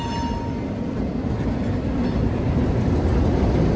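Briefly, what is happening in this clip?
Freight train cars rolling past on steel rails over a grade crossing.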